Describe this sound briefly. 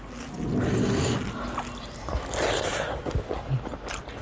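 Close-up eating sounds: chewing and biting food, with many short sharp clicks and a few brief rustling bursts, along with fingers scraping through rice on steel plates.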